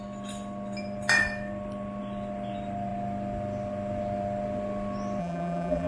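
Amber glass swing-top bottles clinking: a light tap about half a second in, then one sharp, ringing clink just under one and a half seconds in. A steady hum runs underneath.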